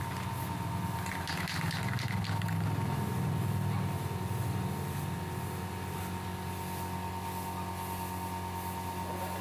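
Aerosol spray-paint can being shaken, its mixing ball rattling in a quick run of clicks about one and a half seconds in, over a steady machine hum.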